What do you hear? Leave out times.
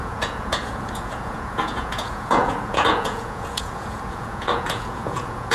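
Scattered metallic clicks and knocks of a hand tool working the screws and fender washers on an AC condenser's top grille.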